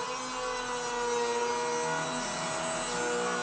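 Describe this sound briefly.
CNC router carving wood: the Bauer trim router spindle whines steadily while the machine's motors hum in tones that shift as the gantry moves.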